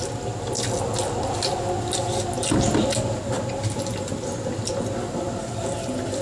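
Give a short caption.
Close-up eating sounds: fingers squishing and mixing rice with dal and egg curry on a plastic plate, with small wet clicks and chewing.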